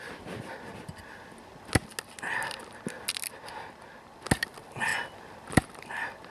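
An axe chopping at a chaga growth on a birch trunk: four sharp, irregularly spaced blows, with softer scuffing sounds between them.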